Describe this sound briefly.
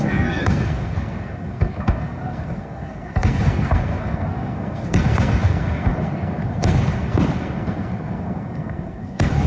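Aerial firework shells bursting in the distance: about a dozen sharp bangs at irregular intervals, some in quick pairs, with a low rumble between them.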